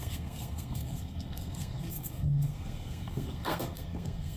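Steady low room hum with quiet handling sounds from hands working a plastic seed-starting tray of peat cells: a soft thump about halfway through and a short rustle about a second later.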